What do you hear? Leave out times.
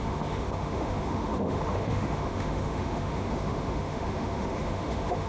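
Canal narrowboat's engine idling steadily, with a few short knocks and clatters as the mooring rope is handled at the bow.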